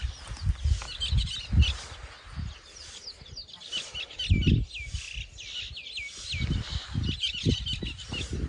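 Small birds chirping in a run of quick, repeated twittering calls, busiest through the middle, over scattered low thuds.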